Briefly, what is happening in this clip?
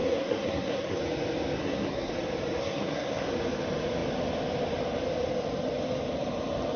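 Class 91 electric locomotive standing at a platform, giving a steady electrical hum.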